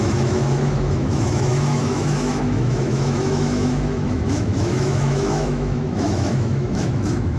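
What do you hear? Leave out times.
Monster truck's supercharged V8 engine revving hard, over and over.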